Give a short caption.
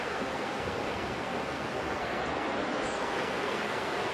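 Shallow creek running over rocks beneath a footbridge: a steady rushing of water.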